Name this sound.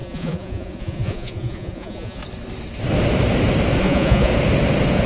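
vehicle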